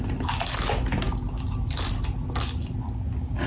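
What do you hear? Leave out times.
Close-miked chewing and crunching of a hard corn taco shell and its filling, with irregular crisp crunches.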